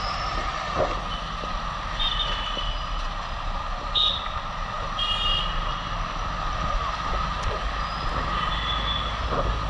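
Motorcycle engine running steadily under street traffic noise on a wet road, with short high-pitched beeps from traffic about a quarter of the way in and again about halfway, and a single sharp click in between.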